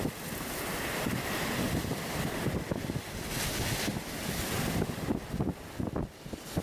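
Wind-blown lake waves breaking and splashing against a rock breakwall, under strong gusting wind. The gusts buffet the microphone in low rumbling thumps throughout, and a louder rush of spray hiss comes about three and a half seconds in.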